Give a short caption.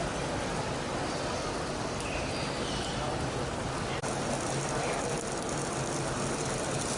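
Steady background din with a constant low hum and indistinct voices mixed in; no single event stands out.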